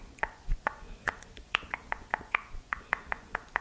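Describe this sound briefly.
Fast ASMR mouth sounds.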